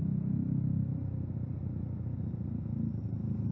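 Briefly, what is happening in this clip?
Motorcycle engine running steadily at low road speed, heard from the rider's seat with wind and road noise; its note shifts slightly a couple of times with the throttle, and a few brief sharper noises cut in.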